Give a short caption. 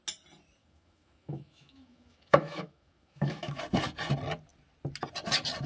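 Kitchen knife chopping a boiled potato on a wooden cutting board.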